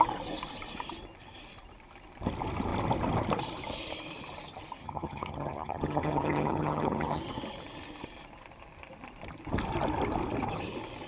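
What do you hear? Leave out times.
Diver breathing underwater on air fed from a surface compressor.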